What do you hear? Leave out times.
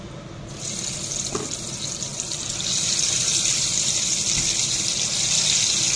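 Hot oil sizzling in a wok over a gas flame, with sliced onion frying in it.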